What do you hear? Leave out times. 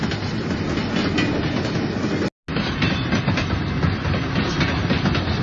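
Electric model train running on plastic track: a steady rolling rumble of wheels and motor with rapid clicking over the track joints.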